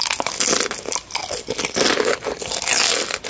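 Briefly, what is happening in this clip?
Close-miked chewing of crispy fried chicken.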